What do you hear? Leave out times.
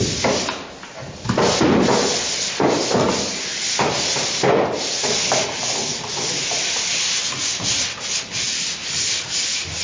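Dried drywall compound being hand-sanded with a flat sanding pad on a pole sander: a rasping rub in repeated back-and-forth strokes.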